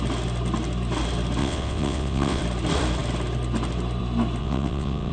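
Industrial sewing machine running steadily as it stitches a gathered fabric strip, a continuous motor hum.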